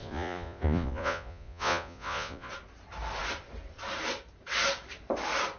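Short scraping strokes of a tool spreading cement across a floor, repeated at uneven intervals about two a second.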